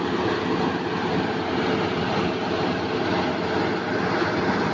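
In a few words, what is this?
mobile crane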